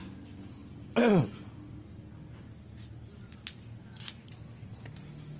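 A short, loud vocal sound falling in pitch, about a second in, with a few faint clicks around it.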